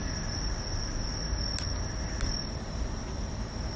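Crickets trilling steadily in a high, continuous band. Two sharp clicks a little over half a second apart come near the middle.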